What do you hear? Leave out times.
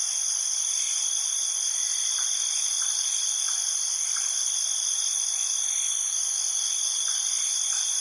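Steady, high-pitched chorus of insects, several continuous shrill layers at once.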